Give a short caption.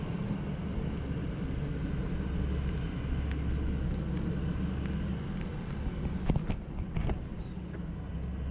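Riding a bicycle along a concrete road: steady wind rush on the microphone and tyre rumble.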